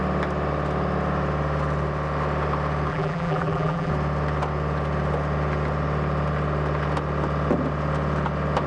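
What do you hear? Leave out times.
Detroit diesel engine of an Al-Jon 400 logger/baler running steadily.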